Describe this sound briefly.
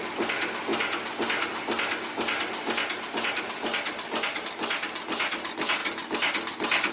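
Enclosed cold-heading screw former for self-tapping screws running steadily.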